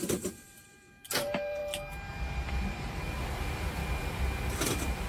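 Boeing 737 NG flight-deck switches clicking, with a short beep, then a steady whirring rumble sets in about two seconds in as the aircraft's electrical equipment comes up on main AC power.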